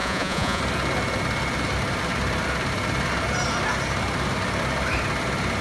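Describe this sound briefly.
Fire truck's diesel engine running steadily with a low rumble, as it powers the raised aerial platform.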